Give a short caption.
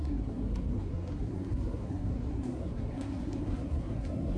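Vintage tram running on its track: a steady low rumble with faint motor tones, and frequent irregular clicks and rattles.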